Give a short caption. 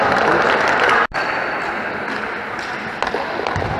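Reverberant sports-hall sound of an indoor futsal game on a wooden floor: irregular sharp knocks from ball kicks and footsteps over a haze of distant voices.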